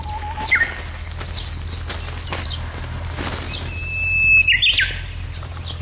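A songbird singing two phrases. Each is a long, steady whistle ending in a quick flourish that drops in pitch; the second phrase, about three and a half seconds in, is higher and louder. Fainter chirps of other birds sound in between.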